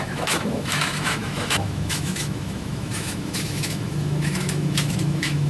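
Scissors snipping through a sheet of paper, about a dozen short, irregular snips while a paper circle is cut out along a drawn line. The sound is faint.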